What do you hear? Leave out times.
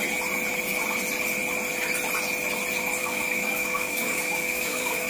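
A steady background hum with a few constant tones over an even hiss, unchanging throughout.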